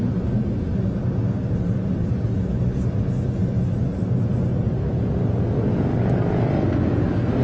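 Steady road and engine noise heard from inside a moving car's cabin. Near the end, a siren starts up with a rising and falling wail.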